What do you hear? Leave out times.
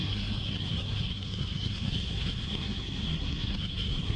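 A PZL M-18 Dromader's nine-cylinder radial engine running on the ground, with a heavy diesel fire-truck engine idling close by. The mix stays steady and loud.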